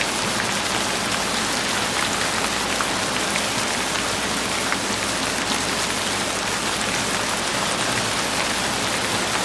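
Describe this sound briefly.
Steady rain falling, an even hiss with scattered faint ticks.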